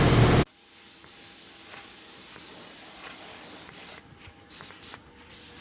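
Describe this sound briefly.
Iwata LPH 400 gravity-feed HVLP spray gun spraying paint, a steady loud hiss over a low hum.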